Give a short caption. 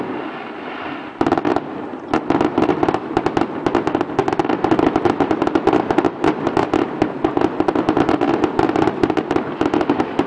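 Fireworks display.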